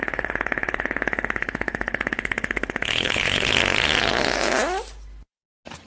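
A person farting: one long, buzzing fart of rapid flutters, turning louder and hissier about three seconds in, then trailing off.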